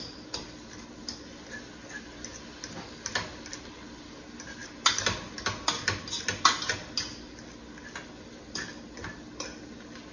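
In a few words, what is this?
cooking pot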